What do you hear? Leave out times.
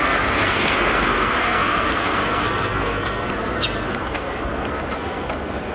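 A car driving past close by.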